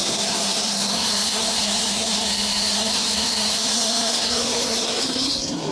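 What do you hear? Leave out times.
Turbocharged 4.8-litre LS V8 in a 1985 GMC pickup doing a burnout. The engine revs up and is held at high, steady revs while the rear tyres spin and squeal.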